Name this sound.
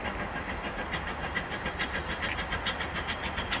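steam locomotive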